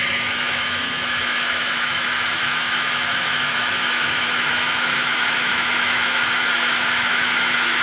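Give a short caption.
Electric heat gun running steadily: a constant rush of blown air with a steady hum beneath it, heating clear heat-shrink tubing around a battery pack.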